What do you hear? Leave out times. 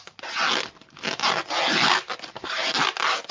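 Newspaper crinkling and tape ripping off the roll as a bundle is wrapped.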